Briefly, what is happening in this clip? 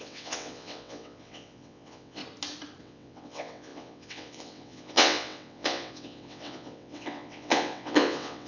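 Plastic tail light lens being pried off its housing on a 1978–81 Camaro tail light: a string of irregular clicks, creaks and snaps as the pry tool works around the edge.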